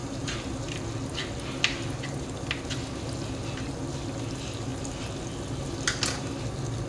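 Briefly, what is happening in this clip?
Thick egg curry masala gravy simmering on a low flame in a kadai, sizzling and spitting with irregular sharp pops, over a steady low hum.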